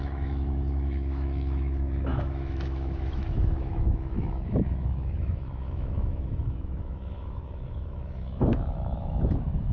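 A motor engine droning steadily at an even pitch, louder in the first half and fading off, with a few short thumps scattered through.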